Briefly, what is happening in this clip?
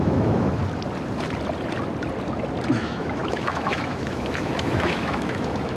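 Shallow lagoon water sloshing and splashing around a man wading in the sea.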